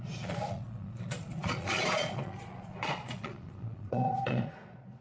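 Stainless steel pressure cooker being opened: metal clatter of the lid and handle, a short hiss of escaping steam about two seconds in, and two ringing metal clanks a little after four seconds.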